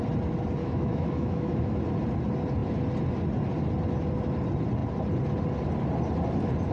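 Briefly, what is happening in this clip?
Steady road noise from a car driving along a highway, heard from inside: a constant tyre and engine rumble with a steady hum.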